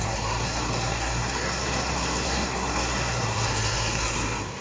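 Sonalika tractor's diesel engine running steadily under load as it hauls a loaded trolley through deep mud. The engine drops off near the end.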